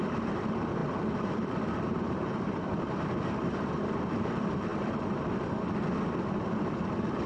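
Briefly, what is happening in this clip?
Steady engine and road noise of a vehicle driving, with no change in speed.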